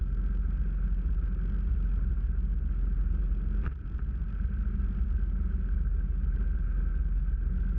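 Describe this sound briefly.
Motorcycle engine running at cruising speed on the move, with wind rushing over the microphone and a steady high whistle on top.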